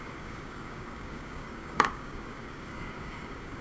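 Low room noise with a faint high tick at the start and a single sharper click about two seconds in.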